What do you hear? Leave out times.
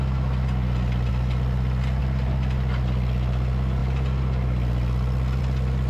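Ford 8N tractor's four-cylinder engine running steadily under load while pulling a Ferguson cultivator through the soil.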